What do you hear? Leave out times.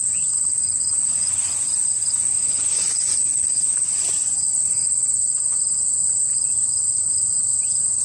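Chorus of crickets trilling steadily at a high pitch.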